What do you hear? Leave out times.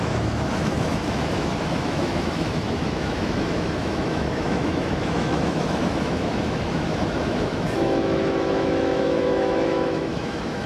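Freight train cars rolling past with a steady clatter and rumble of wheels on rail, while a diesel locomotive's air horn sounds as an approaching BNSF train nears.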